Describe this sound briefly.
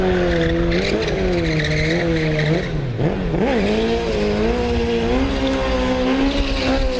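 Stretched-swingarm sportbike engine revved hard and rapidly up and down.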